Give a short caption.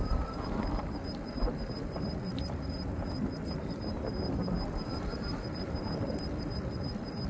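Wind buffeting the microphone with road and tyre noise while riding an e-bike on asphalt, a gusty low rumble. A thin steady high whine runs beneath it.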